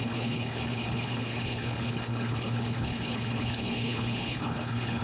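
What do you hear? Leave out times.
Steady distant rumble of a Boeing 757 jetliner flying at high altitude, heard together with a steady low hum.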